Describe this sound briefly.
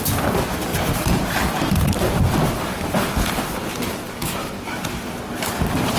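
Irregular thuds and knocks of two fighters grappling on tatami mats, bodies, knees and gloved hands striking the mat and each other.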